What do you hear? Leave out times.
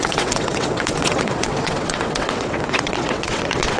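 Wood campfire crackling: irregular sharp snaps and pops from the burning logs over a soft hiss.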